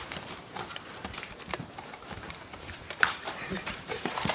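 Irregular light clicks and taps, roughly two a second and none much louder than the rest, from players moving about with foam-dart blasters in hand.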